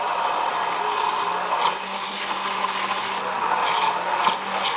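Handheld stainless-steel immersion blender running steadily in a tall glass, puréeing a thin, liquid piri-piri sauce with fresh herbs. A constant motor hum sits under the wash of liquid being churned.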